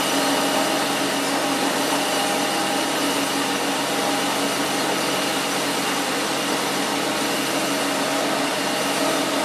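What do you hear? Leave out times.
Metal lathe running steadily as a lathe tool recuts a groove in a forklift clutch piston: an even machine hum with several held tones.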